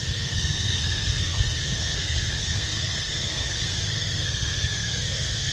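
Steady outdoor background noise: a constant hiss with a low rumble, and no distinct animal calls.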